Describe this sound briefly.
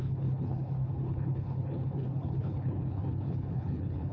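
Steady low drone of engine and road noise inside a moving vehicle at highway speed.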